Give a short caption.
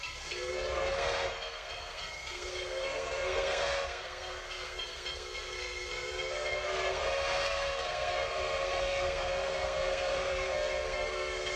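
Grand Trunk Western No. 4070, a 2-8-2 steam locomotive, blowing its whistle over a steady hiss of steam: two short blasts.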